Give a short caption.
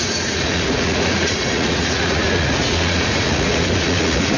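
Coal train's hopper cars rolling past on the rails.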